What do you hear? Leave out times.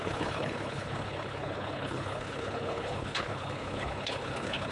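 Sunward SWE80E9 crawler excavator's diesel engine running steadily while its arm is raised, with several sharp clanks.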